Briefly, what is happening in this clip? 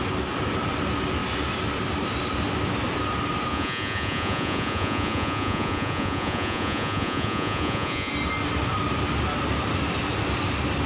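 A 2-metre cylindrical grinding machine running steadily: a continuous mechanical noise with a faint low hum and a faint higher whine held throughout.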